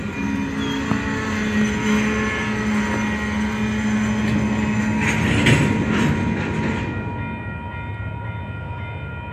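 Double-stack intermodal freight train rolling slowly past as it brakes to a stop, its cars rumbling with several steady whining tones and a short rush of noise a little past halfway. The sound dies down over the last few seconds as the train comes to a halt.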